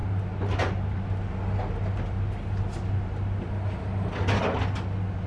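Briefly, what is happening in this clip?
Steady low hum and rumble of a moving passenger train, with a few short knocks or clatters.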